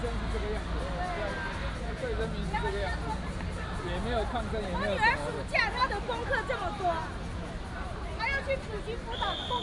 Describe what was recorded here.
Protest march, High school students in front of the Ministry of Education to protest the government illegal